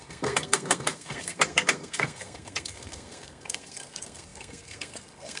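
Sailboat winch ratcheting as it is cranked: runs of sharp pawl clicks, loudest between about a half and two and a half seconds in, then fainter and sparser.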